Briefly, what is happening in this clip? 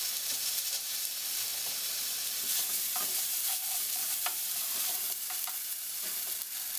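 Scallop mantle strips sizzling in oil in a nonstick frying pan, a steady frying hiss, with a few short clicks of chopsticks against the pan as the strips are stirred.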